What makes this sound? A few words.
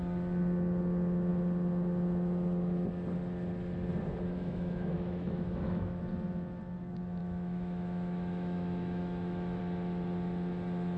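boat motor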